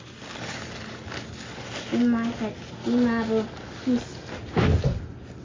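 A few short voiced sounds from a girl, then a single sharp knock about four and a half seconds in, such as a cupboard door or a hard object striking a counter.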